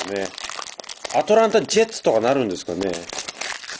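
Foil trading-card pack wrapper crinkling as it is handled, under a man talking.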